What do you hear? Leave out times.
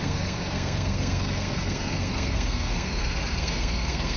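An engine running steadily with a deep low rumble.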